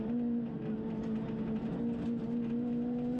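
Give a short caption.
Ford Fiesta R2 rally car's engine heard from inside the cabin, held at high revs at full stage pace. The pitch dips briefly and climbs back up again and again as the driver shifts gears and lifts for corners.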